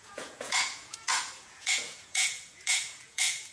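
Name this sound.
knocking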